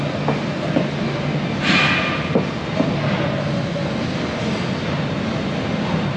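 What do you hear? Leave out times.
Steady hum and hiss of a large gym room.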